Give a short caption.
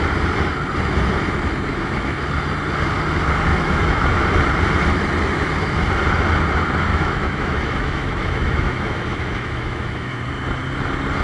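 1985 Suzuki GS700ES motorcycle's inline-four engine running at road speed, largely covered by wind rush on the microphone. A faint engine note drifts up and down in pitch.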